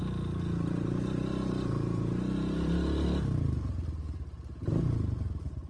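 Motorcycle engine running under throttle, then the revs drop away a little past halfway through as the bike rolls to a stop and settles to a low, pulsing idle. A single thump about four and a half seconds in.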